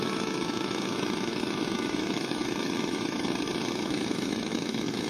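Radio-controlled model aircraft engine running steadily with a loud buzz.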